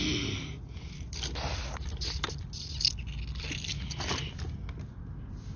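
Irregular scraping and rustling handling noise, short scrapes and clicks scattered throughout, over a steady low rumble.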